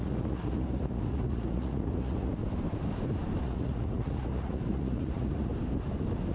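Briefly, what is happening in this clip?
Steady road and wind noise from a car driving at highway speed, with wind rumbling on the microphone.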